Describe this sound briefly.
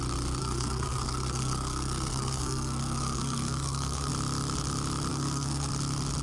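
Honda Transalp twin-cylinder motorcycle engine running at a steady cruise under wind and road noise.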